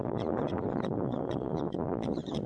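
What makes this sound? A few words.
prairie dog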